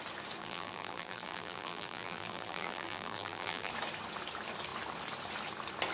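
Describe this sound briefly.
Chicken and potato curry simmering and bubbling in a nonstick pan while a silicone ladle stirs through it.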